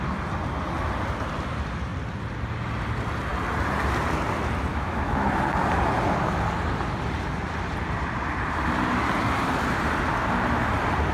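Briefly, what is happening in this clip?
Road traffic: cars passing one after another.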